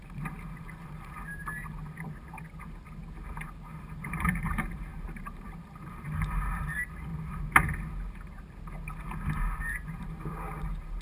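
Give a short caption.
Water rushing and lapping along a small sailboat's hull as it sails.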